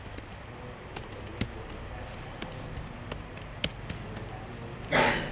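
Computer keyboard keys being typed, a scattering of faint, irregular clicks over a steady low hum. Near the end comes a short, louder rush of noise.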